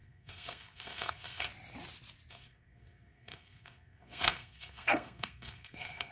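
A small wooden chisel scratching and picking at the clay block of a mystery-gem dig kit, in irregular gritty strokes with a few sharp clicks, the loudest about four and a half seconds in.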